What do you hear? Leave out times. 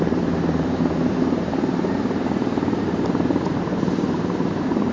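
Underfloor diesel engines of a CrossCountry Voyager diesel multiple unit running at the platform.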